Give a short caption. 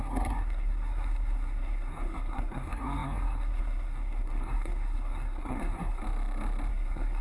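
Honda CR250R's single-cylinder two-stroke engine running as the dirt bike is ridden.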